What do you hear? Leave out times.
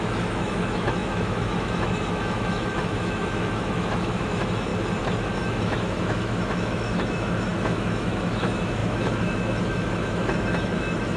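Streamlined stainless-steel passenger train cars rolling slowly in a back-up move, over a steady low drone.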